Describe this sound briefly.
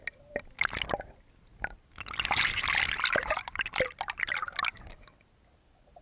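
Canal water splashing and sloshing around a submerged camera in irregular bursts.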